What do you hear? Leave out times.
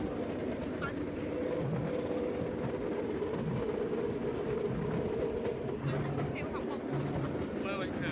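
A passenger vehicle running steadily.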